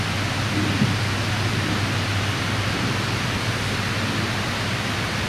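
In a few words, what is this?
room noise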